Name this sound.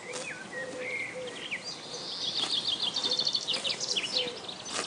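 bird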